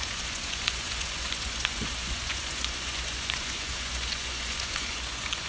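Eggs, fried potatoes, peppers and onions sizzling faintly in a stainless steel skillet, a steady hiss with scattered small crackles. The burner is off, so this is leftover pan heat just rewarming food that is already cooked.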